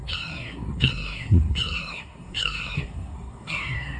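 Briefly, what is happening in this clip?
Fledgling red-shouldered hawks calling over and over.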